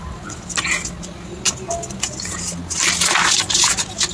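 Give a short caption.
Craft paper being handled.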